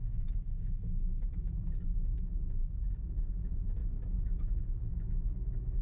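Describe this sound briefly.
Steady low rumble of a moving vehicle driving along a road.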